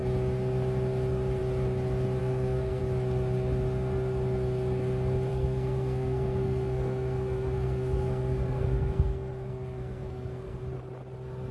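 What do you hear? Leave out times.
Motorboat engine running steadily while under way.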